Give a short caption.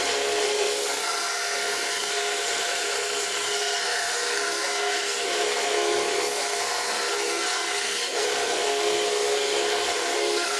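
Belt grinder running, with a steel knife blank made from an old file held against the abrasive belt.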